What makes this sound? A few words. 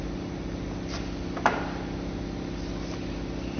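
angle grinder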